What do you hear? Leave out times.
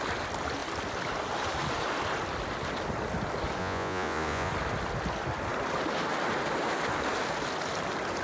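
Lake Superior waves breaking and splashing over dark rock ledges at the shoreline, the surf rising and falling as each wave comes in. Some wind rumble on the microphone.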